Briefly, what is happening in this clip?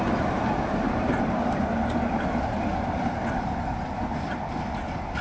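BR Class 45 'Peak' diesel locomotive running light.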